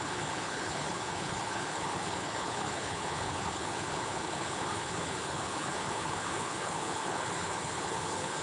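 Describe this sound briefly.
SEPTA Silverliner IV electric multiple-unit railcar standing at the platform with its blowers and air-conditioning running: a steady rushing hum with faint whining tones that does not change.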